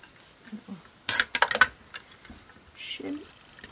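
A quick clatter of hard plastic clicks about a second in, as the die-cutting machine's clear plastic cutting plate is handled and laid over the die and felt; a shorter knock near the end.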